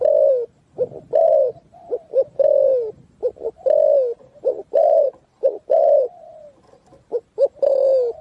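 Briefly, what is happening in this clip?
Spotted dove giving its 'thúc gù' call.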